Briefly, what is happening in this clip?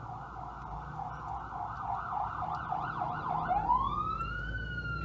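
Emergency vehicle siren sounding.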